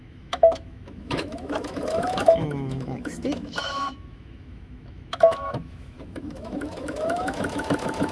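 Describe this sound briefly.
Electric sewing machine stitching a seam through layered sweatshirt fleece.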